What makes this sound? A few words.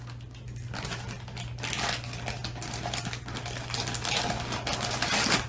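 packaging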